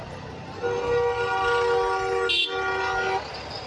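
A vehicle horn held for about two and a half seconds in slow, congested road traffic. It sounds as two close pitches together, over the low running of engines.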